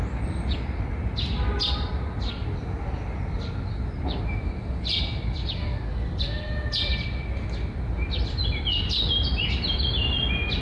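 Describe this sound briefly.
Small songbirds chirping in quick runs of short high notes, over a steady low background rumble.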